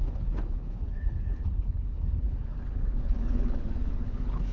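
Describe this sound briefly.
Car rolling slowly over a whole pumpkin on asphalt: a steady low rumble of engine and tyres.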